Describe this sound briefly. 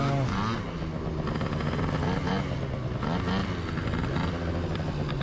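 Scooter engine running under way, its pitch repeatedly rising and falling as the throttle is opened and closed, with wind rushing over the microphone.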